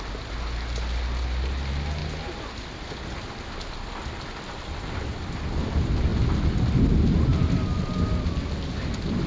Aly., Ln., Sec., Xinyi Rd., Da’an Dist. - Thunderstorm
Thunderstorm, Traffic Sound
Da’an District, Taipei City, Taiwan